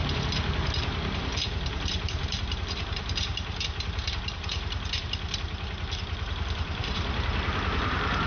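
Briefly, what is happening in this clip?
Steel spokes clicking and jingling against each other, the hub and the rim as they are threaded by hand into a motorcycle wheel, many small metallic ticks in quick irregular succession.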